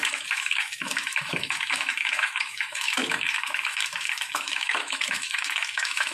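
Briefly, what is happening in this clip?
Battered chicken pieces deep-frying in hot oil in a pan: a steady crackling sizzle, with occasional light knocks of tongs against the pan as the pieces are turned.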